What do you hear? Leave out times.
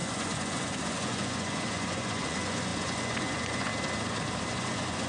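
New Holland CX820 combine harvester running under load while cutting wheat: a steady engine drone with a thin, steady high whine, growing slightly louder as the machine comes closer.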